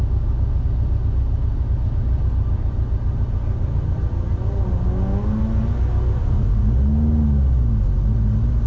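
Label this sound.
car engine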